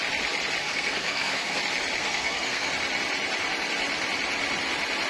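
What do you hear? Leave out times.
Band sawmill running steadily as it saws a large teak log, an even, unbroken machine noise.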